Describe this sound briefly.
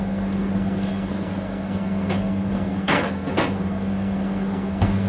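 Steady low hum of bakery equipment, with scattered light knocks and clatter of metal baking trays and utensils being handled.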